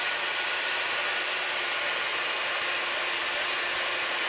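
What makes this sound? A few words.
table saw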